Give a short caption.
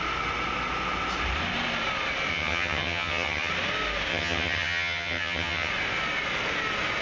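1998 Ford Windstar's 3.8-litre V6 running steadily, heard from the open engine bay, with faint wavering whines over its steady hiss.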